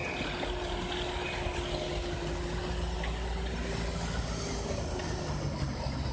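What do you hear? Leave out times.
City street traffic: cars and vans driving past, with a steady low rumble throughout.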